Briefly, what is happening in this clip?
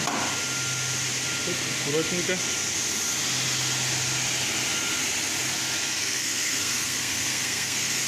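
Sliding-table panel saw (Y 45-2) running steadily with a low hum.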